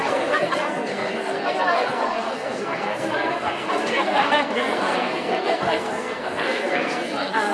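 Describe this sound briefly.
Many people talking at once: a steady babble of crowd chatter, with no single voice standing out.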